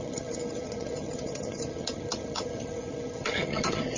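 Light clicks and taps of plastic paint-test spoons being handled and set down on a food dehydrator's plastic lid, three quick taps about two seconds in and two more near the end, over a steady faint hum.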